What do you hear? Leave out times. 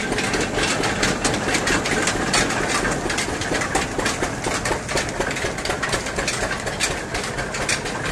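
Belt-driven sugarcane crushing mill running steadily under an engine, its flat belt, pulleys and geared rollers making a fast, even clatter as sugarcane is fed through.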